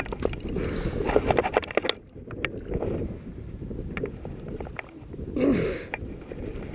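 Water sloshing against the hull of a small fishing boat, with scattered sharp knocks and clicks and a couple of brief hissy swells.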